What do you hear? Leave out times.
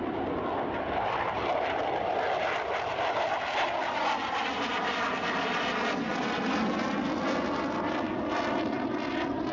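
Loud jet noise of an F-16 fighter flying past overhead, a steady rushing sound with a swishing, phasing tone that sweeps up and down as the jet passes.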